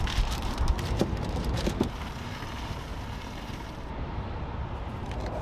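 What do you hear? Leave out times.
Street ambience dominated by passing traffic noise.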